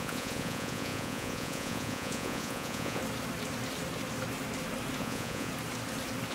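Steady rain falling, a continuous hiss with fine ticks of individual drops, over a faint low steady hum.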